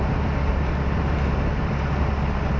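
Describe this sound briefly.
Case IH Maxxum 5140 tractor's six-cylinder turbo diesel running as it drives, heard close to its upright exhaust stack.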